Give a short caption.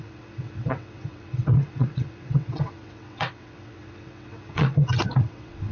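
Hands handling the parts of a small robot car kit on a tabletop.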